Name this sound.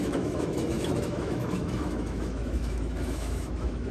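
egg carton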